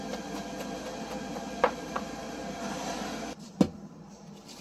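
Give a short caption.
Chef's knife chopping onion and ginger on a plastic cutting board.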